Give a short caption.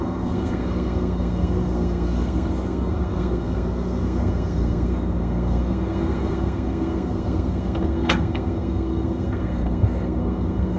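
JCB backhoe loader's diesel engine running steadily as the machine works loose rock. There are a few sharp knocks of the bucket and stone.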